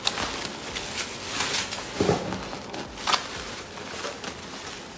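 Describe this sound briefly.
Clear plastic film and bubble wrap being peeled off and unrolled by hand.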